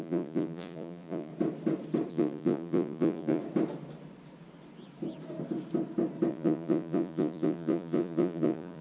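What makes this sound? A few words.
cloth rubbing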